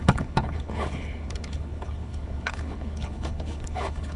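Wrench on a 14 mm alternator mounting bolt as the bolt is worked loose: scattered light metal clicks and scrapes at irregular intervals, over a steady low hum.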